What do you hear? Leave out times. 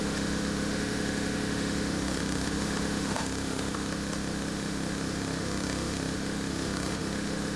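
Small gas engine of a hydraulic log splitter running steadily, its pitch sagging briefly several times as the ram is worked under load.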